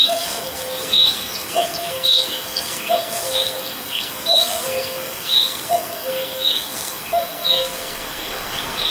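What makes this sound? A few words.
birds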